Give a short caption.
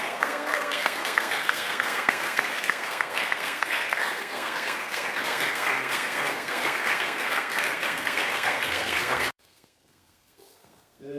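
A small group clapping steadily.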